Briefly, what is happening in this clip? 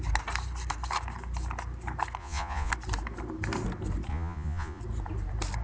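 Printed paper pages rustling and crinkling as they are handled and folded by hand: irregular crisp crackles, over a steady low rumble.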